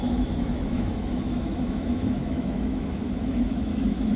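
Tram rolling past close by, its wheels running on the rails with a steady noise.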